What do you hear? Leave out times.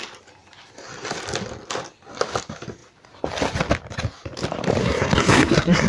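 Cardboard craft box and its packaging being opened by hand.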